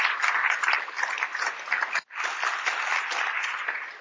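Audience applauding: a dense patter of many hands clapping. It cuts out for an instant about halfway through, then fades toward the end.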